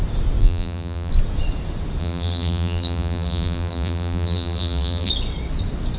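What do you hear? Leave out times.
Small garden birds chirping and calling in short scattered bursts over a steady low rumble of background noise.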